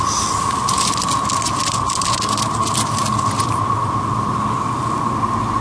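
Steady, unbroken drone of a chorus of male 13-year periodical cicadas (Magicicada, Brood XIX) singing in the trees. From about a second in until nearly four seconds, close crackly rustling of grass and dry pine needles being handled lies over it.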